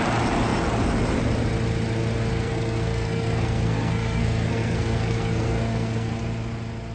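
An engine running steadily, fading away over the last two seconds or so.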